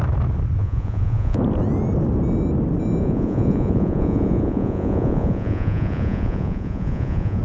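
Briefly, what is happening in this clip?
Wind rushing over the camera microphone of a paraglider pilot in flight: loud, steady buffeting with a heavy low rumble.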